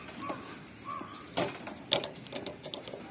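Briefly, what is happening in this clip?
Sharp metallic clicks and taps of hand tools working on a three-phase tower AC's outdoor unit.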